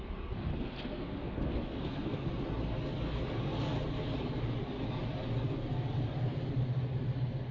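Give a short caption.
Diesel freight train passing with rumbling wheel and rail noise.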